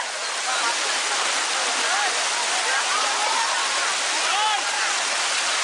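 Fast, muddy mountain river rushing over rocks and rapids in a steady, loud hiss, with the scattered calls and shouts of a crowd wading in it.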